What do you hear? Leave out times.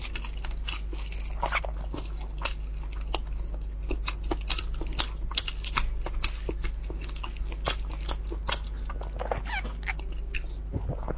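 Close-miked chewing and biting of grilled lamb-casing meat sausage: irregular wet mouth clicks and smacks that go on throughout.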